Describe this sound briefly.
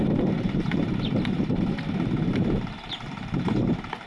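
Diesel tractor engine running hard under load while towing a drilling rig out of mud, the rough sound swelling and dipping.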